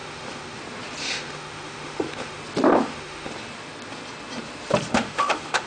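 Hands working the sheet feeder of a Toko 4750 offset press, with the press not running. There is a soft paper swish, then a dull knock about two and a half seconds in, which is the loudest sound, and a quick run of about six sharp metal clicks near the end.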